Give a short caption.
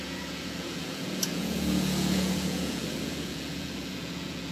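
Steady electric motor hum from an egg incubator, with a few light clicks.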